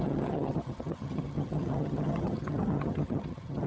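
Wind buffeting the microphone in irregular gusts, a loud low rushing noise with uneven flutters.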